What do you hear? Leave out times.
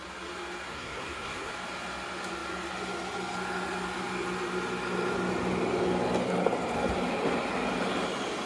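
Robot vacuum cleaner running with a steady whir, growing louder as it comes close and easing off as it moves away, with a couple of light clicks.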